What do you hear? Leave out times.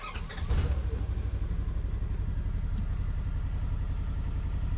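2019 Polaris Ranger Crew 1000 XP's twin-cylinder engine starting.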